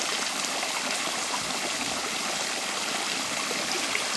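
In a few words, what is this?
stream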